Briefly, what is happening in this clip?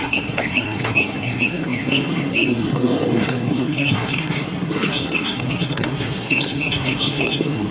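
Small birds chirping in quick, repeated short notes throughout.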